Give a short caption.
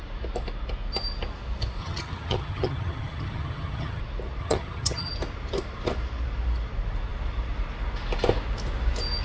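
Scattered small clicks and taps of a precision screwdriver working tiny screws out of a phone's plastic midframe and the screws being set down, over a steady low hum.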